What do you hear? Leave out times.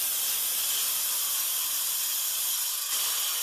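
Makita circular saw cutting through a wood subfloor, the blade running steadily in the wood.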